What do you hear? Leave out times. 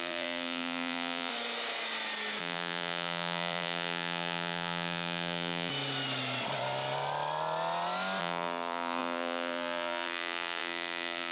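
Suzuki GSX-R750's inline-four engine through a Yoshimura R-11 slip-on exhaust at racing revs.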